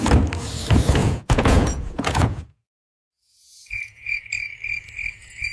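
A run of thuds and knocks, then after a second of silence a steady chirping of night insects, about four chirps a second, over a low hum.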